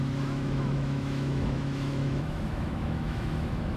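Outboard motor driving a boat at speed: a steady engine hum under wind rushing over the microphone and water hissing off the hull and wake. The hum weakens about halfway through.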